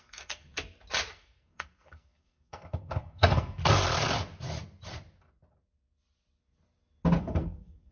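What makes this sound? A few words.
impact driver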